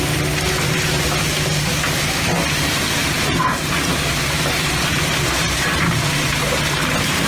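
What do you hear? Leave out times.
Oyster shell processor running: a vibrating hopper shakes wet oyster shells down into a spiral auger that feeds a hammer mill. A steady mechanical din with a low hum and a noisy wash of shells, broken by a few sharper knocks.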